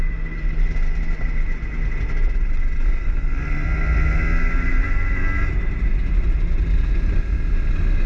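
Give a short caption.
Rotax two-stroke hire kart engine heard on board, its pitch climbing as it accelerates and dropping back as it lifts for corners, over and over. A steady high whine runs over the engine throughout.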